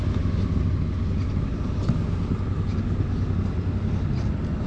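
A steady low mechanical hum, like machinery or an engine running, holding the same level throughout with no change in pitch.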